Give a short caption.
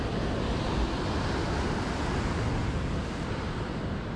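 Steady rush of surf and wind, with wind buffeting the microphone, in rough weather.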